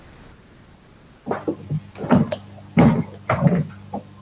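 A series of soft knocks and handling noises, starting about one and a half seconds in, the strongest about three seconds in.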